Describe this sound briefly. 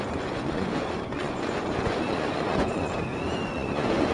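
Steady rush of wind and road noise from a small motorcycle riding at speed, with the bike's engine running underneath.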